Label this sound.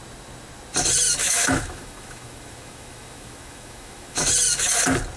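servo motor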